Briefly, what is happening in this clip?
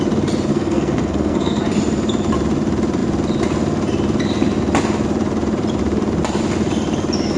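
Badminton rally.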